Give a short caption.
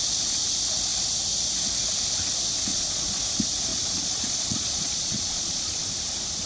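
A chorus of cicadas buzzing steadily.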